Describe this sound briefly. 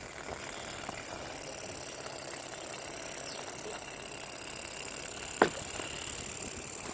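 Microcosm R06 miniature Stirling engine running steadily on its spirit-burner flame, with a faint high whine and light, irregular ticking.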